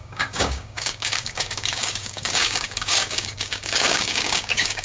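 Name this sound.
card pack wrapper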